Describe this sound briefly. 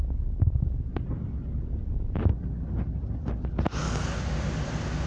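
Low, steady rumble of a vehicle driving through floodwater, heard from inside the cabin, with scattered knocks.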